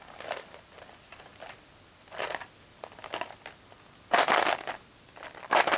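Handling noise as a plastic jar of chocolate hazelnut pralines is lifted out of a cardboard box and turned in the hands: short rustling and knocking bursts, the two loudest about two-thirds of the way through.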